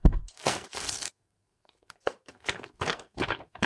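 Handling noise from opening a cardboard box of building bricks: a knock from the lid, crinkling of the plastic parts bags, then the paper pages of the instruction booklet flipped quickly, several short rustles a second.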